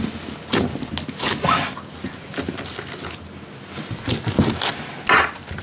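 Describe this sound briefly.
Hands squeezing, stretching and poking slime: irregular squishing and crackling with sharp little pops.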